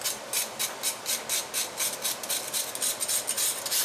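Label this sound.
scraping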